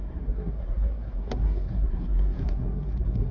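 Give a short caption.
Steady tyre and road rumble with wind noise inside the cabin of a BMW i3 electric car cruising at motorway speed, heavy in the low end.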